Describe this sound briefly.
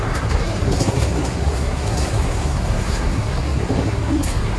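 A pigeon cooing softly a couple of times over a steady low outdoor rumble.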